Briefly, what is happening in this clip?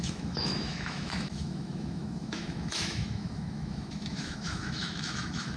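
Light handling noise of pipe pieces and parts being worked by hand for a mosquito-net frame.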